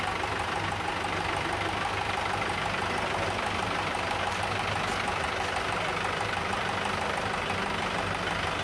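A farm tractor's diesel engine running steadily at idle.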